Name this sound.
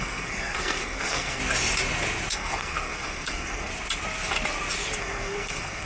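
chewing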